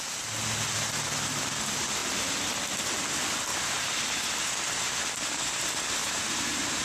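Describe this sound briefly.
Steady rain falling on pavement.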